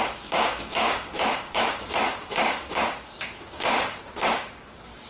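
Kitchen knife slicing through an onion and striking a cutting board, a steady rhythm of about two to three cuts a second, stopping about four and a half seconds in.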